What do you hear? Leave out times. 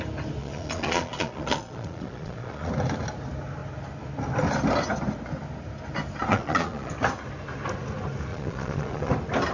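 Kobelco excavator's diesel engine running steadily, with repeated irregular clanks and scraping as its steel bucket works against large rocks.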